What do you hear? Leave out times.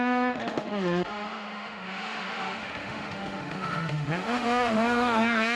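Peugeot 106 rally car's four-cylinder engine running hard at high revs up a hillclimb, its note held high and steady for long stretches and dropping briefly several times at gear changes.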